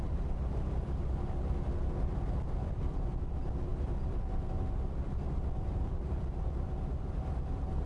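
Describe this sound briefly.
Semi truck's diesel engine and tyre noise droning steadily inside the cab while cruising at highway speed, a low rumble with a faint steady hum above it.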